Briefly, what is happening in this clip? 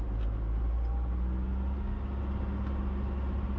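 Diesel engine of a 120-size excavator running steadily under work.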